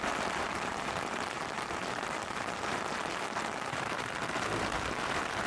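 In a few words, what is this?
rain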